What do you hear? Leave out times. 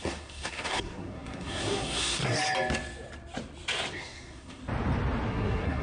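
Steady low outdoor rumble.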